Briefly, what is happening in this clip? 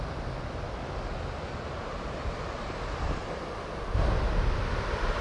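Steady rushing noise of wind on the microphone.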